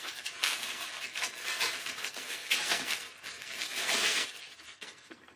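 Clear plastic packaging bag crinkling and rustling in the hands as an item is unwrapped and pulled out of it. The crackle is loudest a little past the middle and dies away near the end.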